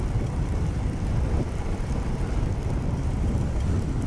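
Motorcycle on the move: a steady low rumble of wind on the microphone mixed with the engine and road noise, with no change in pace.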